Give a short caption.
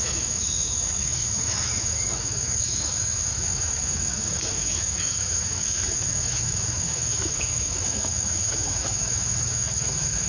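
Steady high-pitched chorus of forest insects, one unbroken shrill tone that holds level throughout, over a faint low rumble.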